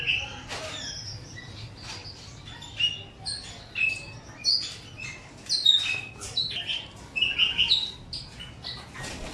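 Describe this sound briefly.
Small aviary finches and canaries chirping and calling: many short high chirps.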